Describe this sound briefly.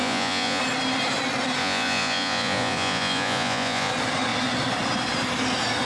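Double-stack intermodal freight train's loaded well cars rolling past on the rails: a loud, steady rumble of wheels on track with a steady low hum under it.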